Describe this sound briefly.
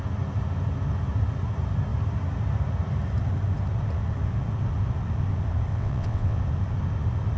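A steady, machine-like low rumble with hiss runs throughout.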